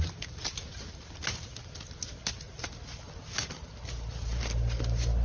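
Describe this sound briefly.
A 10-inch L6-steel KRM Bamboo knife chopping through dry vines and brush, with a run of sharp, irregular snaps and cracks from blade strikes and breaking twigs.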